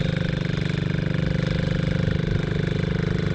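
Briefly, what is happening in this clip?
Small single-cylinder engine of a cheap youth-size ATV running steadily.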